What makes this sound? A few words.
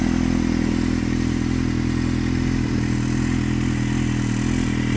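motorcycle exhaust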